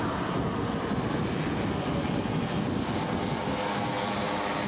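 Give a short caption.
70cc two-stroke racing scooter engines running at high revs, a high whine whose pitch rises and falls as the bikes accelerate and shift.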